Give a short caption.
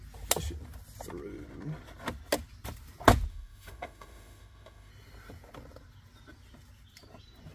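Hands-on handling noise: a few knocks and clicks.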